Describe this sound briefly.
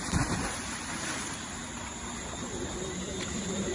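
River water splashing and churning around swimmers.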